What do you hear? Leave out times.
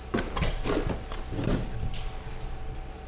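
Trading-card packs and a cardboard card box handled on a table.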